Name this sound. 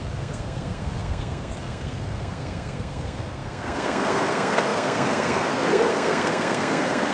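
stream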